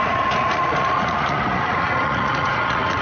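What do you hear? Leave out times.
Sound-fitted model Class 47 diesel locomotive running, its small speaker giving a steady engine drone.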